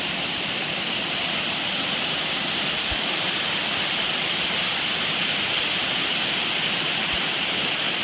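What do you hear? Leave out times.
Waterfall pouring into a rock plunge pool: a steady, unbroken rush of falling water.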